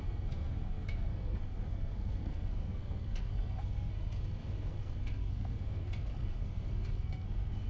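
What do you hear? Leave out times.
Vehicle driving slowly on a dirt road: a steady low rumble of engine and tyres, with scattered light ticks.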